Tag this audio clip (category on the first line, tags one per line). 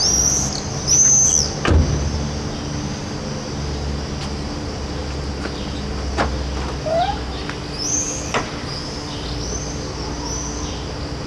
Soundscapes > Urban
Hypercardioid
FR-AV2
July
field-recording
Single-mic-mono
Tascam
bell
Aude
MKE600
ambience
11260
church
ringing
2025
Sennheiser
ding
Juillet
Shotgun-mic
Esperaza
outdoor
Shotgun-microphone
MKE-600
church-bell
dong